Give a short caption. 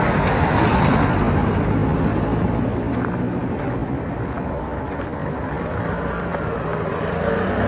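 Traffic on a paved street heard from a moving vehicle: continuous engine and road noise.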